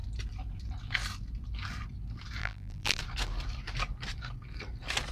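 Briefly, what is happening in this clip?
Close-up crunching and chewing as two people eat a breaded fried fish sandwich and fries, with irregular sharp crunches throughout. A low steady hum sits underneath.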